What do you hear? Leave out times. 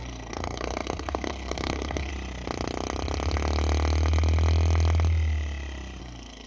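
Microcosm M25 miniature side-shaft four-stroke model gas engine running with rapid firing.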